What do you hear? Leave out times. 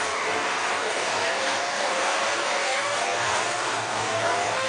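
MotoGP racing motorcycles' four-cylinder engines running hard as a close pack of bikes passes through a corner. Several engine notes overlap, each rising and falling in pitch as the riders shift and get back on the throttle.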